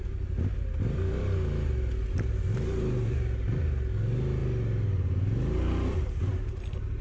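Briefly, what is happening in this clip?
Motorcycle engine being ridden through soft sand and gravel, its revs rising and falling again and again, with a few sharp knocks.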